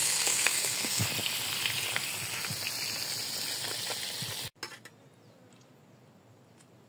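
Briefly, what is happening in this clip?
Pieces of fish frying in a heavy iron pan. A few metal clinks and a faint sizzle come first.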